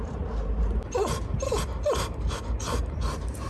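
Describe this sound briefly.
Labrador retriever puppy whimpering.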